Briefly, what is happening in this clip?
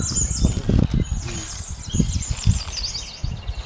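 Brown baking paper crinkling and rustling in irregular bursts as it is folded by hand around raw chicken thighs into a parcel, with birds chirping.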